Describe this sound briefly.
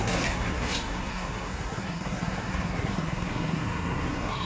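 Road traffic noise: a steady rumble of passing vehicles.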